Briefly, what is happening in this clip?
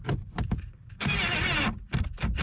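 Scattered clicks, taps and knocks of hands and tools handling plastic parts and the blower motor's wiring connector under a Jeep Wrangler JK dash.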